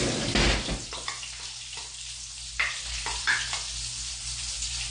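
A utensil knocking and scraping against a bowl and a metal baking pan as cheese sauce is poured and worked into boiled cauliflower. One sharp knock about half a second in is the loudest, followed by several lighter clicks and scrapes.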